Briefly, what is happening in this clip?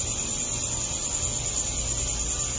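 Steady high-pitched trilling of insects, unbroken throughout, over a low steady rumble.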